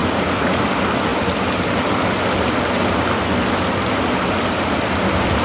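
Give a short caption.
Rain falling steadily, an even hiss that does not let up.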